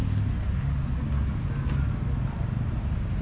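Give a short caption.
Motorcycle engines running, a steady low rumble.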